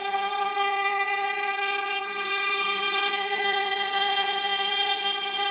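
AccTek CNC router spindle whining at one steady high pitch with overtones while its bit mills a pocket into a wooden board, with a hiss of cutting underneath.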